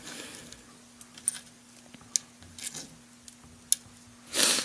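Small wooden model-ship parts handled on a cutting mat: a few light clicks and taps, then a short louder rustle near the end.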